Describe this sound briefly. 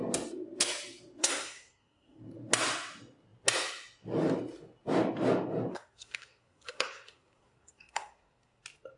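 Small neodymium magnet balls clicking and clacking as they snap together into strips and blocks, with stretches of rattling as rows of balls slide and settle.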